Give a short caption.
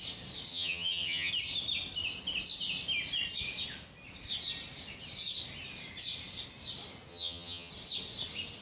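Dawn chorus: many small birds chirping and twittering densely and without a break, overlapping calls in a high register.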